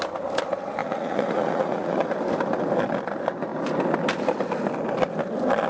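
Skateboard wheels rolling on concrete, a steady rumble, with several sharp clacks of the board striking the ground and the ledge.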